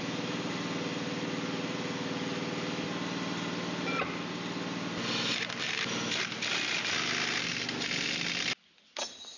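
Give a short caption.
An engine running steadily.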